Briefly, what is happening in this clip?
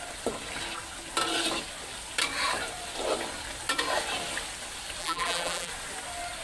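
Ground chili spice paste sizzling as it fries in oil in a metal wok.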